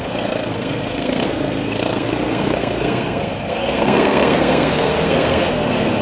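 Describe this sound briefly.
Husaberg FE570 dirt bike's single-cylinder four-stroke engine under riding load.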